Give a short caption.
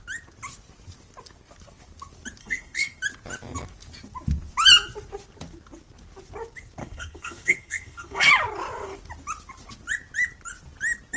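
Litter of three-week-old Tibetan terrier puppies playing together: a running stream of high squeaks and yips, a few sharp, loud yelps, and several longer, rougher stretches as they tussle.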